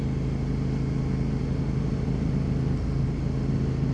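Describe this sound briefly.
2004 Honda RC51 SP2's 1000 cc V-twin engine pulling the bike up through the gears.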